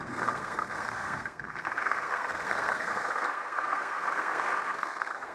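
Volkl Kink skis sliding and scraping over firm, chunky groomed snow at speed: a steady rush that dips briefly about one and a half seconds in.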